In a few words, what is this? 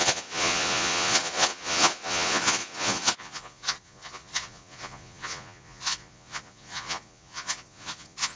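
hammer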